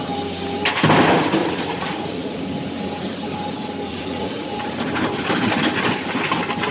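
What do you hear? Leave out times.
Excavator engine running steadily with a steady whine while its steel bucket digs and scrapes through a pile of broken quarry rock. Rocks crunch and clatter against the bucket.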